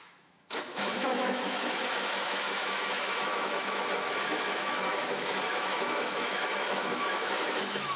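Power drill spinning a hole saw through the wooden back panel of a sink base cabinet, cutting through the waste-line hole from the finished side. It starts suddenly about half a second in, runs steadily, then winds down with a falling whine near the end.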